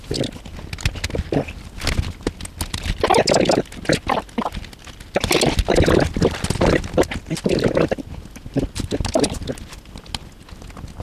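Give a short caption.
Plastic Lego Technic pieces clicking, tapping and rattling in irregular bursts as they are handled and snapped together on a table.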